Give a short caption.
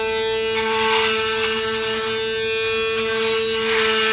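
Braun Series 5 5018s electric foil shaver running with a steady motor hum, its head cutting stubble on the neck and jaw, with a rasping that rises and falls as it is moved across the skin.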